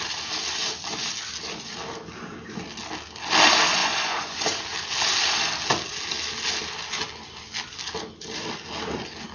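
Hands squeezing a soapy sponge in thick suds, wet crushing and crinkling of foam and water. The loudest squeeze comes about three seconds in and lasts about two seconds.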